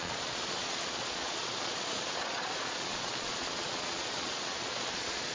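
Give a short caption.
Steady rush of stream water tumbling over rocks into a pool.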